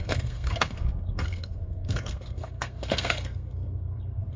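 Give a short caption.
A metal shovel and rake scraping and striking stony soil and gravel, with irregular clinks and scrapes of steel on stones.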